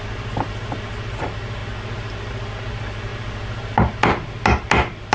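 Dead blow hammer striking a pick to drive a stubborn gear-sleeve pin out of a Penn Senator 6/0 reel: a quick run of about six sharp knocks, roughly three a second, starting about three and a half seconds in.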